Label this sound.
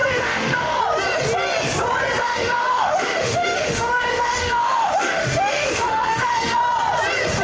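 crowd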